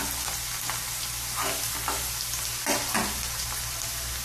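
Chopped onion sizzling in hot oil in a kadhai as it fries toward golden, stirred with a steel ladle that clinks and scrapes against the pan now and then, the sharpest clink about two and a half seconds in.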